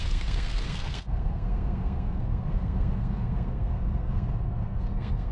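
Heavy rain pouring on a moving car, heard from inside the cabin, with the car's low road and engine rumble under it. About a second in, the rain noise cuts off suddenly and only the steady low rumble of the car driving remains.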